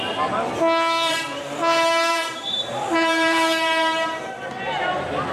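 Three blasts of a horn sounded among the crowd at a steady pitch, the third one the longest, over background crowd voices.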